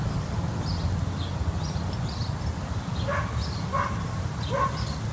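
A dog barking repeatedly, about once a second, starting about three seconds in, over a steady low rumble.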